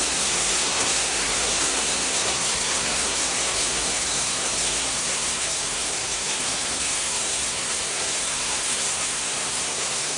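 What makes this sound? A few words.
rain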